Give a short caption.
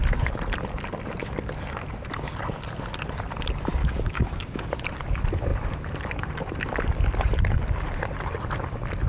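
A litter of puppies eating together from one stainless steel bowl: a busy, irregular run of small wet clicks from lapping and chewing, with ticks of teeth and tongues against the metal.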